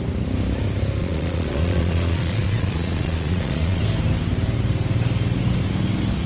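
Motorcycle engine running with a low, steady rumble that gets a little louder about one and a half seconds in.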